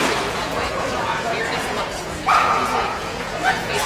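A border collie barking as it runs an agility jumping course, mixed with a woman's voice calling commands; the loudest call starts suddenly a little past halfway and is held for about half a second.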